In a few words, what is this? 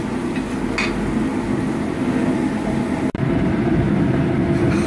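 cooking utensils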